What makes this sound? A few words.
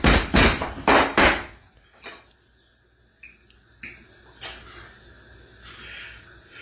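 knocking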